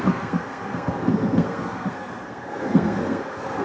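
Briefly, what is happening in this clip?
Interior running noise of a 209 series EMU motor car in motion: a continuous rumble of wheels on rail that swells louder several times, under a faint steady hum.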